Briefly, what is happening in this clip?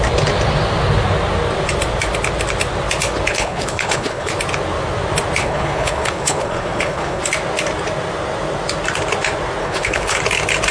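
Computer keyboard keys, the arrow and modifier keys, pressed in short irregular clusters of clicks, over a steady background hum.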